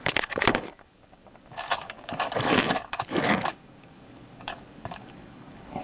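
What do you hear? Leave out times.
Clear plastic bowl of small metal circuit-breaker parts handled on a kitchen scale.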